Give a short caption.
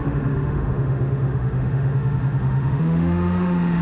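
Snowmobile engine running while the sled is ridden, its pitch rising and falling with the throttle.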